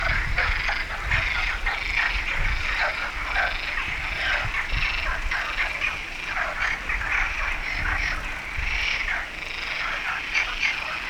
another take on noisy frogs from Madeira.
Portugal, 2 May 2015, 15:38